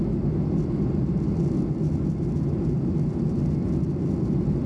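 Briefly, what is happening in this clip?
Boeing 737-800 cabin noise in flight, heard from a window seat: a steady, even low rumble of the engines and airflow.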